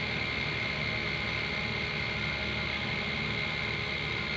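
Nissan Diesel V8 dump truck's diesel engine running steadily under load as its hydraulic tipper raises the loaded bed, with a steady high whine over the low rumble.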